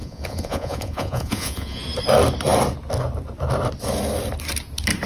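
Pen scratching on notebook paper in a few short strokes as a word is finished and a box is drawn around it.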